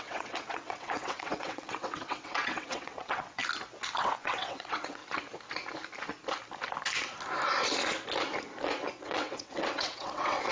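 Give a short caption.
Close-miked eating: biting and chewing kimchi and pork trotter, with many short wet mouth clicks.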